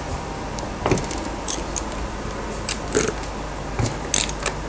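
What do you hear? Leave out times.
Socket wrench and metal tools at work on engine bolts.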